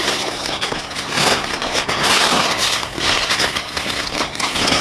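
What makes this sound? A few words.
aluminium foil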